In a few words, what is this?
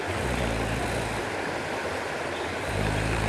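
stream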